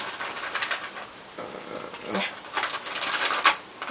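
Light rustling and clicking of small objects being handled by hand, with a brief low murmur of voice about two seconds in and a sharper click near the end.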